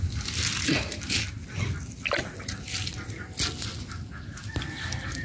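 Rustling and a few sharp clicks as a fishing net is handled on the ground, with a chicken clucking in the background.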